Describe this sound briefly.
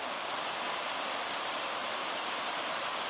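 Mountain stream cascading over rocks in a series of small falls: a steady, even rushing of water.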